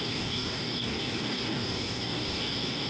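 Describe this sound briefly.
Wild riverside ambience: a steady high insect drone with many short bird calls scattered throughout.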